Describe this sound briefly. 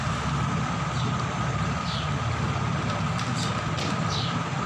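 Metal parts of an air impact wrench clinking and clicking a few times as they are handled during repair, over a steady background hum.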